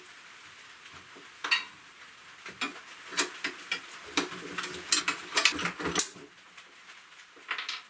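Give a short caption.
Metal clinking and clatter of a wrench, nuts and bolts as a pedal go-kart's steel tube frame is unbolted by hand. Irregular sharp clicks and knocks come with a few quieter pauses.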